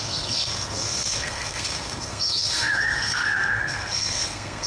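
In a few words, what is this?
bird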